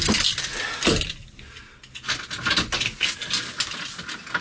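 Handling sounds in a van's cab: a sharp knock at the start, another about a second in, then a run of small clicks and rattles.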